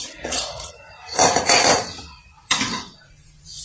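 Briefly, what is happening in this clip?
A spatula scraping and tapping against a stainless steel mixing bowl as a thick spice-and-herb marinade is stirred.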